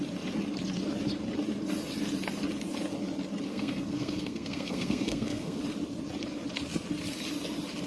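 Steady low hum with rolling road noise and a few light rattles from a vehicle moving along a paved road.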